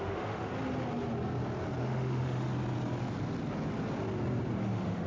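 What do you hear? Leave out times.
Street stock race car engines running hard as a pack of cars laps a dirt oval. The engine notes rise and fall as the cars go through the turns and pass by.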